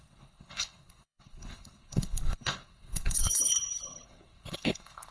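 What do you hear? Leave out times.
Cooking pots and utensils being handled.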